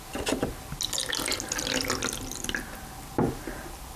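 Water poured from a mug into a small plastic toy bathtub: a faint trickle with light drips for a couple of seconds, then one sharp knock near the end.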